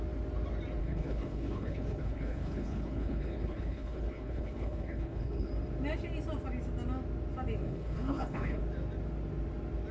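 Inside a moving double-decker bus: a steady low rumble from the bus with a constant hum over it, while passengers talk in the background.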